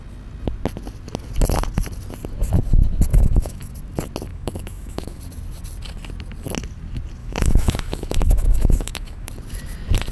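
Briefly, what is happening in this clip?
A cat biting and pawing at a microphone cable, picked up through the microphone itself.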